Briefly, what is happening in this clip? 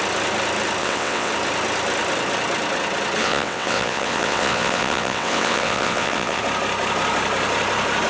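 Old dump truck's engine running steadily at idle.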